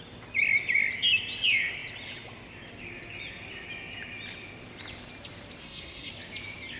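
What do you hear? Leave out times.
Songbirds chirping and singing throughout.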